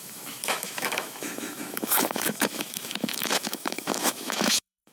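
Close-up handling noise: a hand touches and rubs against the camera near its microphone, giving a dense run of irregular clicks and taps. The sound cuts off suddenly near the end.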